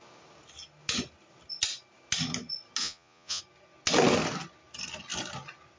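Two Beyblade spinning tops battling in a plastic stadium: scattered sharp plastic clacks as they strike each other, roughly half a second apart, with a louder, longer rasping rush about four seconds in.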